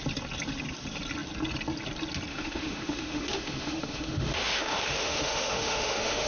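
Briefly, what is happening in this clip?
Kitchen tap running into a stainless steel sink as a plastic tumble dryer filter frame is rinsed and scrubbed under it.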